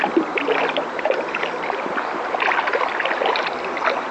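Shallow water running, broken by irregular small splashes of tilapia thrashing in a net at the surface.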